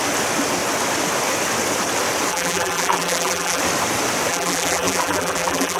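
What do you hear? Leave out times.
Small, fast mountain stream rushing steadily over rocks in whitewater, running high for its size.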